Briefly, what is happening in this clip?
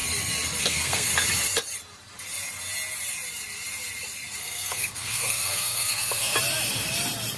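Metalworking machinery.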